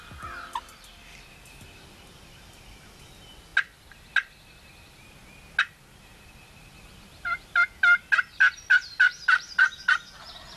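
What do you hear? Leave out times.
Loud turkey calling. A few single notes come first.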